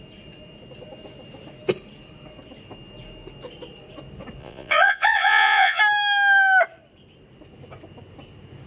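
Rooster crowing once, a loud cock-a-doodle-doo that starts about four and a half seconds in and lasts about two seconds, ending on a long held note that falls slightly. A single sharp click comes earlier, about one and a half seconds in.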